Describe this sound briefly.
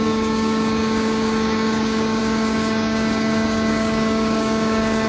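Steady hum of a scrap metal baler's hydraulic power unit, its electric motor and pump running at one unchanging pitch with overtones while the lid cylinder swings the lid closed.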